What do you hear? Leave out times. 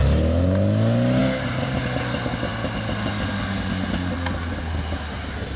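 1982 Porsche 924's 2.0-litre four-cylinder engine through a Dansk exhaust, revving and accelerating hard, its pitch climbing again and again as it goes up through the gears.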